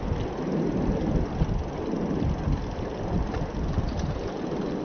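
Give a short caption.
Trek bicycle's tyres rolling over the wooden plank deck of a pier: a steady, uneven low rumble with a few faint clicks scattered through it.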